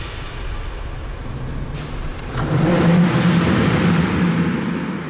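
A sudden burst of noise, then a rushing rumble. About two and a half seconds in it swells, carrying a low pulsing hum, and then fades away near the end.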